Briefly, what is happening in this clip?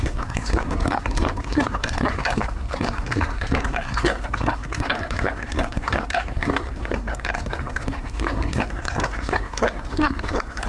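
Dogs lapping liquid from plates, a fast, unbroken run of wet tongue smacks and clicks close to the microphone.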